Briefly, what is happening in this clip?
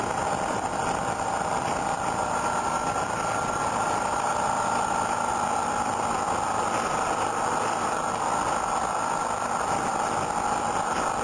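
Motorcycle engine running at a fairly steady pitch while riding, heard from on board the bike, mixed with a steady rush of wind noise.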